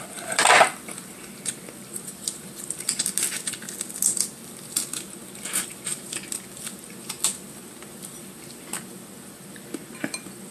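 A sharp clatter under half a second in, then scattered faint clicks and crackles as a cooked shrimp is peeled and picked apart by hand.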